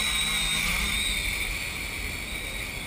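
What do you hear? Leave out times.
Quadcopter's four brushless motors and propellers spinning: a steady buzzing whine whose pitch wavers and which swells and eases several times as the throttle changes.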